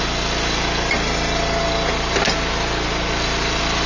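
Eastonmade hydraulic log splitter's small gas engine running steadily, with two sharp cracks, about a second in and then louder midway, as hickory is split on the beam.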